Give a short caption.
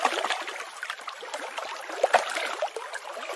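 Small waves on a lake lapping.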